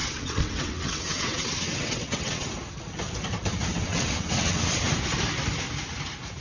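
Car driving along: a steady, loud rush of engine and road noise.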